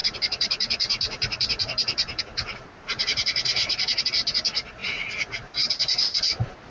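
Paper blending stump rubbed quickly back and forth over graphite shading on sketchbook paper to smooth it out. It makes a fast, scratchy rhythm of about nine strokes a second, in a few runs with short pauses, and stops shortly before the end.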